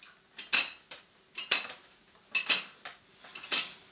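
Metal plates on a dumbbell clinking against each other with each lift, a sharp clink about once a second with lighter clinks in between.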